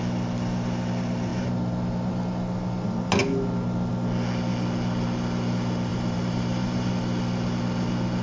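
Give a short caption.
Aoyue hot air rework station blowing: a steady fan hum under a hiss of hot air as the nozzle reflows solder on an SMD MOSFET's legs.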